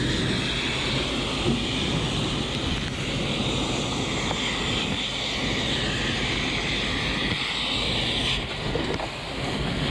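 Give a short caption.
Fire hose nozzle spraying water onto a hot, foam-covered truck cab.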